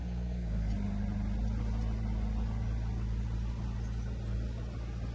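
Diesel engine of heavy earthmoving equipment running steadily, with its note rising slightly and getting a little louder about half a second in.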